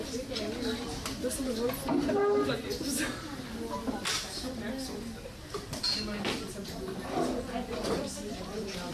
Uilebomen, Den Haag, Nederland - Conversations in the library
People talking in our Central Public Library.
Nederland, European Union